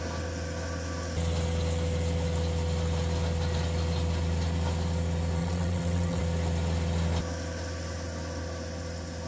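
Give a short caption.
CAT 259D3 compact track loader's diesel engine running steadily under load while it drives a power rake across a gravel driveway.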